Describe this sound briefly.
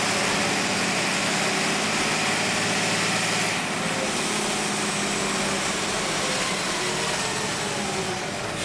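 Volksbus 17.230 EOD city buses, their MWM 6.12TCE six-cylinder turbodiesel engines running under load as they drive off, the engine note rising and falling in pitch. Several separate passes, cut together.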